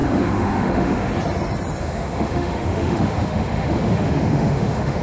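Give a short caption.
WAP7 electric locomotive sounding its multi-tone horn in two long blasts.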